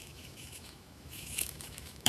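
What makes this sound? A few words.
balloon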